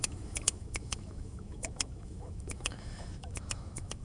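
Spinning fishing reel clicking irregularly as it is handled after the cast, with about fifteen sharp clicks over a steady low rumble.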